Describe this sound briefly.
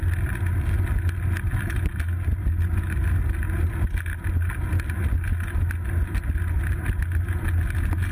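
Steady, loud rumble of road vibration and wind buffeting picked up through a seat-post-mounted GoPro Hero 2's housing on a bicycle rolling along city streets.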